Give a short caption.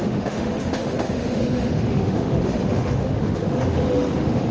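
Freight train wagons rolling past close by, their wheels clattering over the rail joints.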